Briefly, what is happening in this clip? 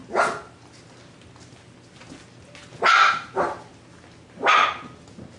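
Five-week-old mini Bernedoodle puppies giving short, sharp play barks while wrestling.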